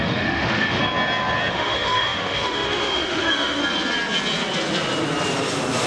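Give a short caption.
Airbus A320-232 jet with IAE V2500 turbofans climbing out at takeoff thrust and passing overhead.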